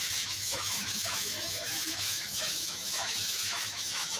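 A chalkboard duster rubbing across a blackboard, wiping off chalk writing: a faint, steady rubbing.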